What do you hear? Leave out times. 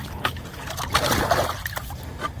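A spade digging out wet mud in shallow water to make a trap bed, with water sloshing and trickling as mud is worked and lifted. The sound comes in irregular bouts with short knocks.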